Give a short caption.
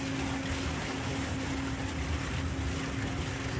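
Industrial twin-shaft shredder running, its cutter shafts grinding up pieces of a photocopier, with a steady hum underneath.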